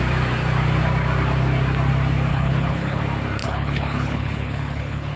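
Low, steady engine hum, as of a motor vehicle idling, that cuts off abruptly near the end. A single sharp click about two-thirds of the way through.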